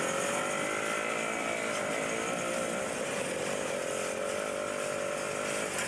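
Train of ballast hopper wagons rolling past, with a steady squealing tone over the rumble of the wheels that stops about five and a half seconds in.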